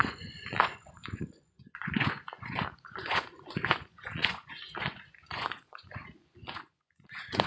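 Footsteps crunching on a dirt-and-gravel trail while walking, about two steps a second.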